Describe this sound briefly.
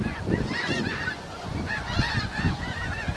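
A large flock of snow geese calling: a dense, continuous chorus of overlapping high-pitched honks.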